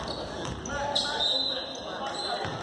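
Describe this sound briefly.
A basketball being dribbled and bouncing on a hardwood gym floor during live play, the knocks repeating irregularly, mixed with indistinct voices, all echoing in a large gymnasium.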